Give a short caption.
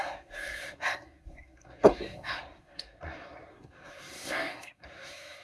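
People gasping and breathing hard through the mouth in short, sharp breaths, the reaction to the burn of extra-spicy 2x ramen.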